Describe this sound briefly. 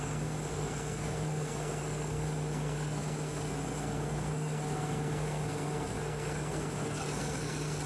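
Sakpattana KM-D 4.1 rice combine harvester with a 225 hp turbocharged engine running steadily under load while cutting and threshing rice: a constant deep hum with a thin high whine that wavers slightly in pitch.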